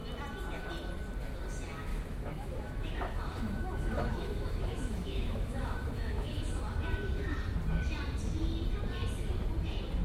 Jinzhou St., Zhongshan Dist. - walking in the Street
walking in the Street, Traffic Sound, From the park to the MRT station, Binaural recordings, ( Keep the volume slightly larger opening )Zoom H4n+ Soundman OKM II